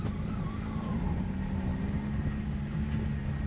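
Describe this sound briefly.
Off-road vehicle engine running steadily under load while driving over a rocky trail, its pitch rising and falling a little with the throttle.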